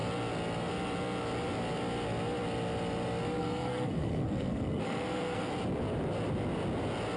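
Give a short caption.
A 360 sprint car's V8 engine at racing speed, heard from inside the cockpit.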